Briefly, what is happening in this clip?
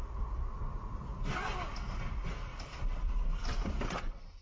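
Car crash heard from inside a moving car: steady road and engine rumble.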